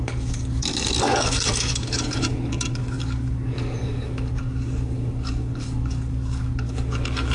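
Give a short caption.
Small brass air fittings clinking and scraping against a metal air regulator as they are handled and threaded on by hand, in a few short clusters of clicks.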